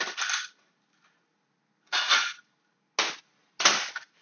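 About five short clatters and knocks, spread unevenly, from an aluminum folding lawn chair frame and its PVC arm and bolt hardware being handled.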